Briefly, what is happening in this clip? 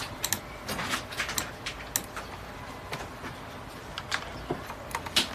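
Irregular clicking of a computer mouse and keyboard as the software is operated.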